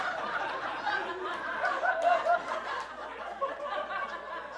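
Comedy club audience laughing, the laughter slowly dying down.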